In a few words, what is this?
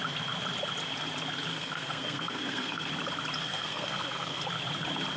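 stream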